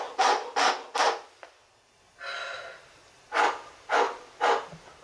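Breathing exercise in a singing lesson: a run of short, sharp exhaled puffs of breath, about three a second, then a longer, softer breath, then another run of puffs, slightly slower. It is breath-support work, letting the air come with energy rather than taking a breath.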